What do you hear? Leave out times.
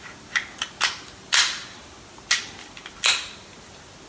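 Sharp clicks and knocks of an Olight PL-Mini 2 Valkyrie weapon light being fitted and latched onto a Glock 19 pistol's accessory rail. There are about a dozen irregular clicks.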